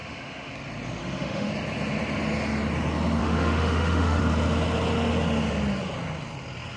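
An ambulance drives close past with its siren off. Its engine drone grows louder from about a second in, is loudest around the middle, and fades away after about six seconds.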